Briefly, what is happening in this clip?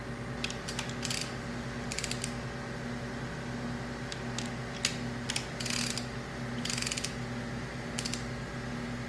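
Ratchet wrench clicking in several short runs, with a steady low hum underneath.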